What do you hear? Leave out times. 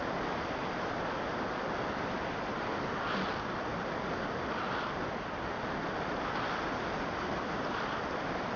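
Airflow and motor-propeller noise picked up by a camera riding on an AXN Floater Jet RC foam plane in flight: a steady rushing hiss of wind over the microphone that swells briefly a few times.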